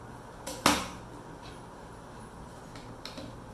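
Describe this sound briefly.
Plastic LEGO bricks being handled and pressed together: a scattering of small, sharp clicks and taps.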